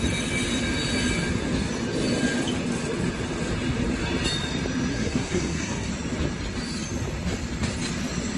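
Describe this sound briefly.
Passenger train coaches running on rails, heard from an open coach window: a steady rumble of wheels on track.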